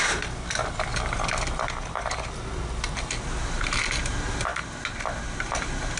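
Irregular small clicks and scrapes of a telephone tone probe tip and fingers moving over the metal clips of a 66 punch-down block while hunting for a toner's signal. A louder scrape comes at the start and another about three and a half seconds in, over a faint low hum.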